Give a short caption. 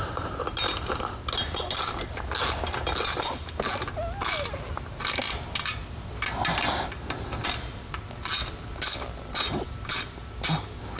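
Ratchet wrench with a 1/2 inch socket clicking in short strokes as nuts on a steel mounting bracket are tightened down.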